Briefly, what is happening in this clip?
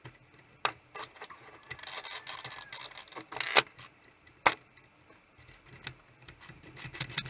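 Metal parts and hand tools of a vintage McCulloch chainsaw being handled and fitted during reassembly: scattered clicks and knocks.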